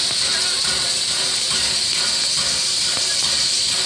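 Norfolk & Western 611, a streamlined Class J 4-8-4 steam locomotive, moving slowly with a steady hiss of steam venting from around its cylinders.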